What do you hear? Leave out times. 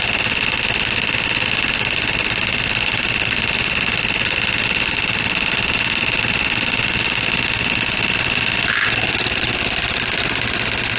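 Model Stirling hot-air engines running: a fast, even mechanical ticking from the pistons, rods and flywheels.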